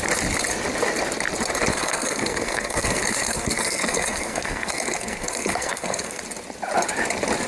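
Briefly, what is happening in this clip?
Mountain bike riding fast down a rough dirt trail: a steady rush of tyre noise on loose dirt, broken by frequent clicks, knocks and rattles as the bike jolts over bumps and roots.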